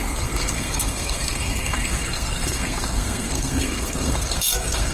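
Curry gravy simmering in a small clay pot over a tiny twig fire: a faint, steady bubbling. One sharp click sounds near the end.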